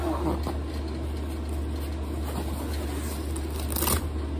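Zipper being pulled open on a nylon carry bag, with the fabric rustling and a short sharp rasp about four seconds in, over a steady low hum.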